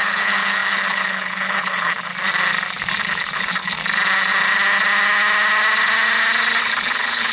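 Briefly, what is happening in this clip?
Suzuki GSX-R K5 sport bike's inline-four engine under way, its pitch rising and falling with throttle and gear changes.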